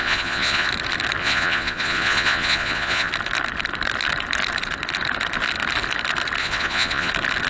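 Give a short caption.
Steady rushing wind and rain noise on a motorcycle-mounted action camera riding at speed through a heavy downpour, with a fine crackle of raindrops hitting the camera.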